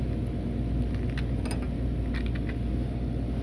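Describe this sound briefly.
Steady low machine hum from a CNC router setup.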